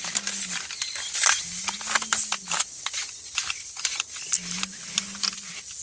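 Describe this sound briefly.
Sharp plastic clicks and knocks as a threaded poly pipe valve joiner and its red-capped fitting are handled and screwed together by hand.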